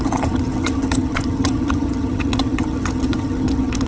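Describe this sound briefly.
Baby cottontail rabbit suckling formula from a syringe nipple.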